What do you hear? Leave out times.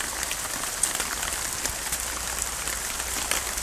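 Steady patter of rain: an even hiss full of fine ticks.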